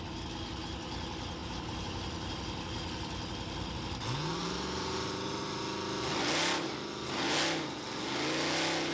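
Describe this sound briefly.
Pickup V8s idling at a drag-strip start line.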